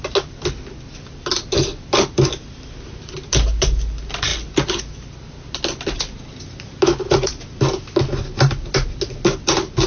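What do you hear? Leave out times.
Cardboard jigsaw puzzle pieces being picked up, sorted and pressed into place on a puzzle board: a run of light, irregular clicks and taps.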